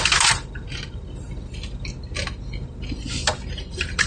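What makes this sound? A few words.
chewing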